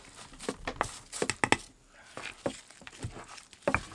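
A plastic spatula stirring and tapping a thick flour batter in an enamel bowl, along with a stone pestle knocking on a stone mortar of lamtoro seeds: a run of irregular clicks and knocks.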